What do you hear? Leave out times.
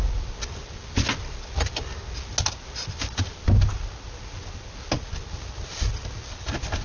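Irregular clicks, taps and small clatters of a screwdriver and hands working on an Acer Aspire V3-771G laptop's opened underside.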